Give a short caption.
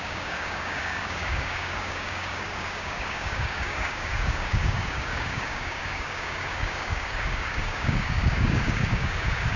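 Shallow river rushing steadily over a stony, gravel bed. Several bouts of low rumble on the microphone come over it.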